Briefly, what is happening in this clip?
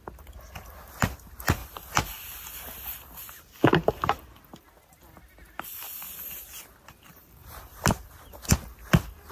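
Sharp chopping blows, about a dozen, in uneven groups of two or three with short pauses between, as a spot on the bank is cleared.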